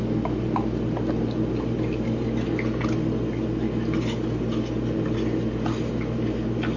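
Husky-type dog chewing pieces of fruit, a string of small wet crunches and clicks, over a steady low hum.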